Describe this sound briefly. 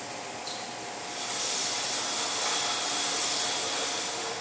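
SATA compressed-air paint spray gun hissing as base coat goes onto a fender.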